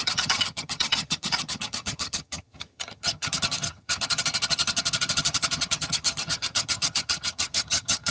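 Hand socket ratchet clicking rapidly as bolts are run down into a seat bracket: quick uneven strokes with a couple of short pauses, then a long, even run of fast clicks from about four seconds in.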